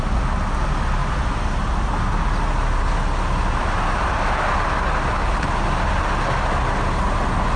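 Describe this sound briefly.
Steady noise of a car idling, heard from inside the cabin, with road traffic outside.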